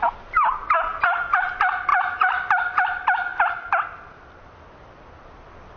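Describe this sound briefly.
Hen turkey calling made on a hunter's turkey call, close and loud.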